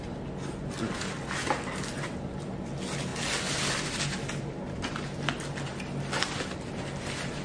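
Crinkling paper taco wrappers being pulled open, mixed with the crunch of hard-shell tacos being bitten and chewed. A low steady hum runs underneath.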